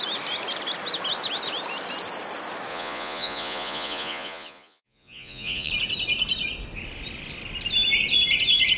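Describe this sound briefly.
Wild birds chirping and calling in three abruptly cut stretches. First come high chirps over a steady hiss.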